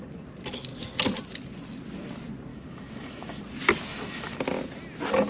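Fishing gear being handled on a kayak: a handful of short, sharp knocks and clatters as the rod is moved and the landing net is handled, over a low steady wash of water and wind.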